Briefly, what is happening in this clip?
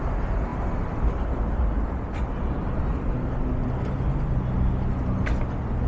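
City street traffic: vehicle engines running and tyres passing.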